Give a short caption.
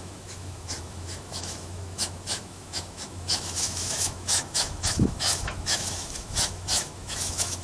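Two male European hedgehogs snorting as they fight.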